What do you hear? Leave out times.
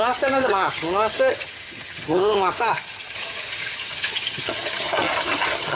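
Hot oil sizzling steadily as pieces of a large fish head deep-fry in an iron karahi.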